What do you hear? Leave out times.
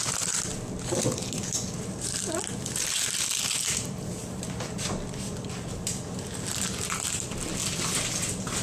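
Dry, papery onion skins crinkling and rustling in several separate bursts as a hand handles them.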